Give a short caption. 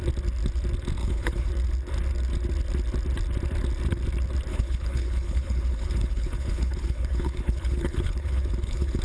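A motor vehicle's engine running steadily as it travels over a grass track, with heavy low wind rumble on the microphone.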